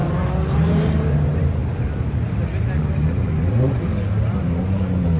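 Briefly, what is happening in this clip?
Engines of cars driving past, with a low engine drone whose pitch dips and rises as they move off.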